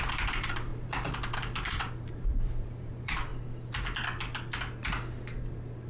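Typing on a computer keyboard: quick runs of keystrokes in several short bursts with brief pauses between them.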